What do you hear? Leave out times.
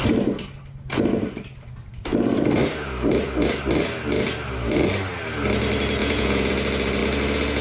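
1999 Kawasaki KX125 125cc two-stroke single, through its FMF Fatty pipe, kicked over a few times on its first start after a rebuild.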